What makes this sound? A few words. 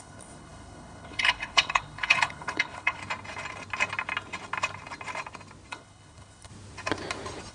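screws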